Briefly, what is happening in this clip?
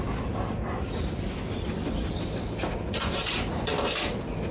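Close scratchy rustling and small clicks from a hand rubbing a dog's short coat, over a steady low rumble.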